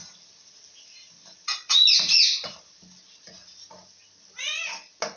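Steel ladle scraping and tapping against a black iron kadai while stirring masala frying in oil, with short squealing scrapes about two seconds in and again near the end, over a faint sizzle.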